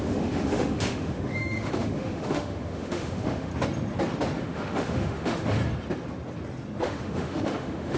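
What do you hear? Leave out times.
Pakistan Express passenger coaches running through a junction yard, heard from aboard the moving train. The wheels give a steady rumble with frequent clicks and clacks as they pass over rail joints and points.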